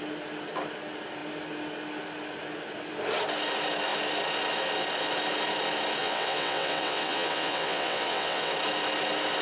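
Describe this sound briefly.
Metal lathe's drive running steadily.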